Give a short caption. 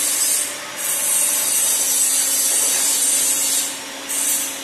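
A hydraulic plastic injection moulding machine running.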